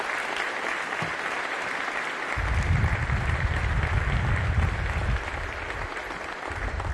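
Audience applauding steadily. A low rumble joins in about two and a half seconds in and comes and goes.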